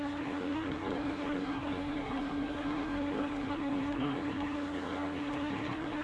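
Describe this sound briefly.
Model airplane's engine running steadily at high throttle, recorded from a camera on board, very loud and close with a constant drone and rushing air noise.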